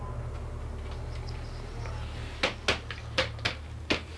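Shoe-rack poles being pushed into the holes of a plastic side panel: a run of six or seven sharp clicks and knocks in the second half, over a steady low hum.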